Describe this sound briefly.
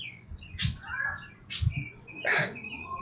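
Small birds chirping: a run of short, quick chirps and whistled notes.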